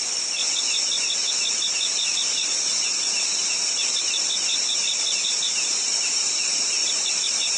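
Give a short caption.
Chorus of crickets and other insects.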